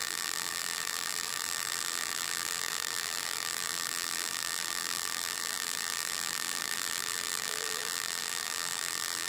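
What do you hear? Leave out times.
High-speed spindle of a Proxxon CNC mill running at about 45,000 rpm, its small end mill cutting Ureol (polyurethane tooling board). It makes a steady whine over a continuous hiss.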